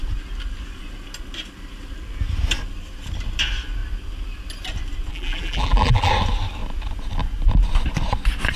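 Street food stall sounds: a low handling rumble with scattered clinks and knocks of steel utensils and plates, a sharp knock about seven and a half seconds in and a busier clatter shortly before it.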